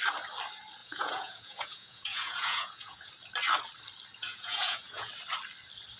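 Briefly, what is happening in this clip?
Steel spatula stirring and turning chicken through bubbling, oily cream gravy in a karahi.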